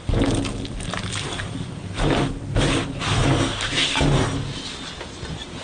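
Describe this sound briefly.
Silicone spatula stirring flour into wet yeast dough in a glass mixing bowl: faint, irregular stirring and scraping.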